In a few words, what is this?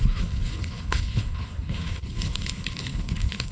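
voices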